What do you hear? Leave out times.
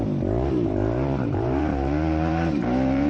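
Piranha P190 pit bike's single-cylinder four-stroke engine being ridden hard, revving up and falling back over and over as the throttle is opened and closed.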